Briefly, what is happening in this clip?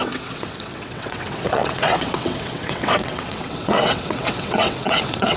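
Sliced onions sizzling as they drop into hot oil in a large metal uruli.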